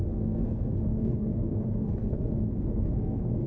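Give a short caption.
Steady low rumble of road and tyre noise from a Hyundai Kona Hybrid driving along.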